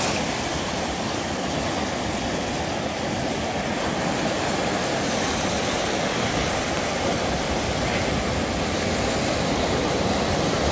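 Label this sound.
sea waves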